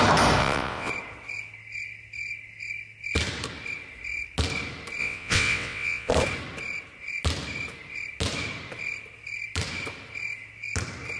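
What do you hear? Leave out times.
Crickets chirping steadily in a hushed gym, the old gag for dead silence.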